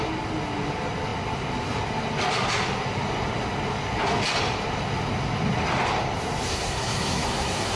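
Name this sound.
factory machinery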